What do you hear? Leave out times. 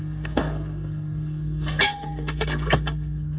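A steady low machine hum with scattered light clicks and metallic clinks.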